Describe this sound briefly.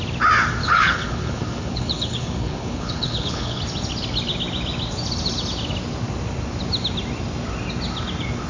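Several birds singing and calling.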